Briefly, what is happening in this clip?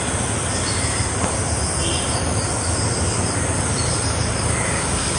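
Insects chirping steadily: short high chirps repeat at an even pace.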